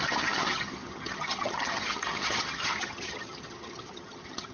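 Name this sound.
water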